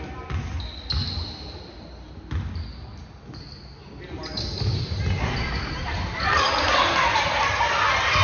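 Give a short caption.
A basketball bouncing on a hardwood gym floor amid the talk of spectators and players, with the sound filling a large hall.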